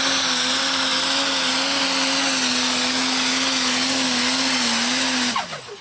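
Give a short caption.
Landini pulling tractor's turbo diesel engine at full power hauling the sled.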